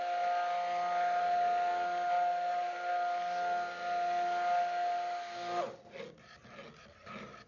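Handheld stick blender running steadily with a high, even motor whine, its head submerged in hot-process soap batter of oils and lye solution, blending it to trace; the motor cuts off suddenly about five and a half seconds in.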